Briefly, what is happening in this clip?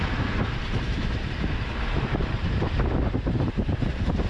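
Pickup truck on the move: steady engine and road noise with wind on the microphone and scattered light knocks.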